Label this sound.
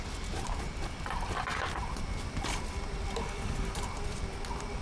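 campfire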